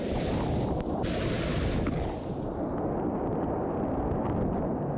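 Whitewater rapids rushing around a kayak, with splashing water buffeting the action camera's microphone: a loud, dense, rough rumble that never lets up, with a brighter hiss of spray for a second or so a little after the start.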